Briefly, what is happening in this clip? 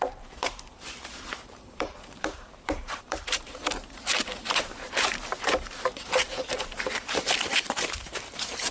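Knife blade striking and scraping along a wooden pole in sharp, separate strokes as its bark is stripped off.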